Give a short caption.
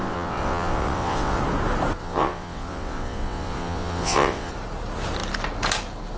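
A screwdriver fastening the metal power supply to a 3D printer's aluminium frame: scraping and turning, with several sharp metal clicks spread through.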